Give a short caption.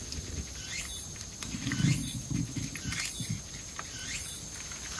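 Cat licking a soft lickable treat from a wooden dish, faint wet tongue clicks, with a pause while it licks its lips.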